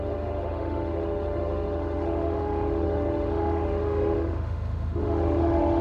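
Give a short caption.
CSX diesel freight locomotive's air horn blowing for a grade crossing as the train approaches.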